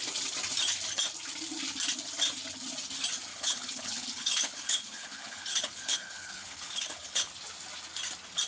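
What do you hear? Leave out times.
Cast-iron hand water pump worked by its lever handle.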